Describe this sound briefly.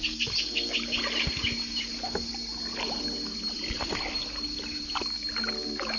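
Kayak paddle dipping and dripping in calm water.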